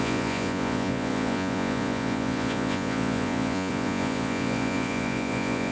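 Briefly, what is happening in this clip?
Military helicopter in flight heard from inside the cockpit: a steady drone of turbine engines and rotor with a constant high whine.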